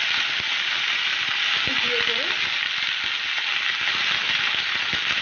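Bottle gourd stems sizzling steadily in hot oil in a kadai, a continuous frying hiss, with scattered light clicks and knocks of the metal spatula against the pan as they are stirred.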